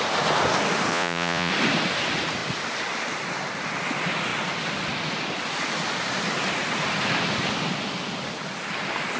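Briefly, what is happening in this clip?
Sea surf washing onto a sandy beach, with wind buffeting the microphone.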